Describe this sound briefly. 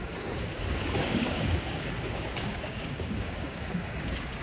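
Steady wash of calm sea water against the rocks, with a low rumble of wind.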